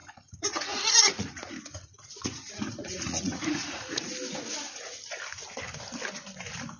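Goats eating from a basin of chopped vegetable scraps and hay, with steady crunching and rustling as they nose through the bowl. The loudest stretch is a brief burst about half a second in.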